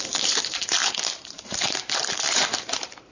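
Foil wrapper of a Bowman Chrome baseball card pack crinkling as it is torn open and pulled off the cards, in several crackly bursts with a short last one near the end.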